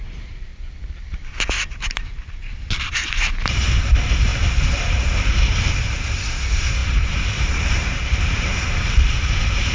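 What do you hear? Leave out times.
Kitesurfing on open water: wind buffeting the microphone with a deep rumble, over the hiss of the board skimming choppy water, with a few sharp thumps.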